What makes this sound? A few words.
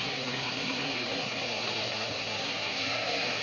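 scooter engine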